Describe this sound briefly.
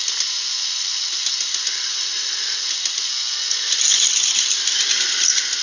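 K'nex Electric Inferno toy roller coaster running.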